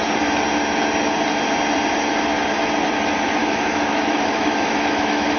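Steady hiss with a faint, even hum and nothing else: the background noise of a silent 8 mm home-movie transfer.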